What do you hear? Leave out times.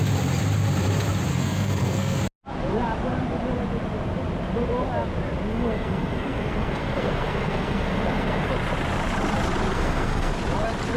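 Rushing water of a flooded stream.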